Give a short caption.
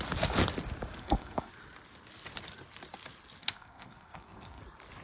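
Dry leaves and twigs on the forest floor crackling and rustling as someone moves and handles things in the undergrowth.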